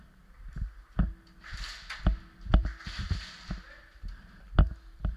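Irregular dull thumps and knocks, about one or two a second, from the body-worn camera shaking and from footsteps as the player moves. Two brief hissy rustles come around one and a half and three seconds in.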